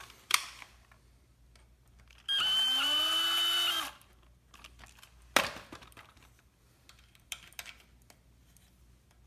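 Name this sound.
power screwdriver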